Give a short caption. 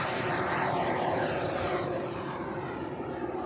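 Electric ducted-fan RC jet (JETFAN-120 PRO fan) whining as it flashes past low.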